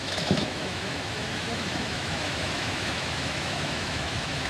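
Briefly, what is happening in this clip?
Ball hockey play.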